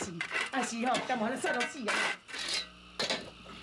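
A shovel digging into the ground, its blade giving several sharp metallic clinks and scrapes under a man's speech, with a low steady hum in the last second or so.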